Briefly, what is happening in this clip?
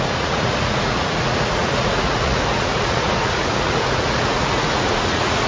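Steady rush of flowing water from a mountain stream.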